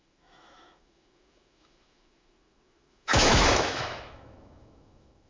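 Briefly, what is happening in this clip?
A single rifle shot on a war film's soundtrack.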